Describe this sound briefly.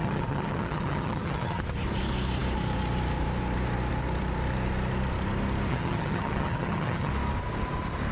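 CRG rental go-kart engine running on track, heard on board, its note slowly rising and falling as the kart speeds up and eases off.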